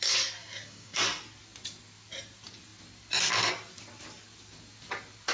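A metal crochet hook and other small items being handled and set down on a hard tabletop: a series of sharp clinks and clatters, the loudest cluster about three seconds in, with fainter ticks near the end.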